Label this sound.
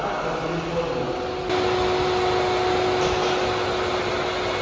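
floor machine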